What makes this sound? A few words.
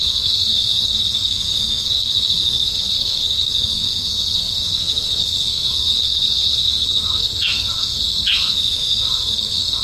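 insects and birds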